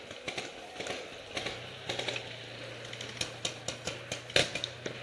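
Irregular crunching and crackling of dry leaf litter underfoot as a paintball player moves through the woods, with a couple of sharp snaps near the end. A low steady hum starts about one and a half seconds in.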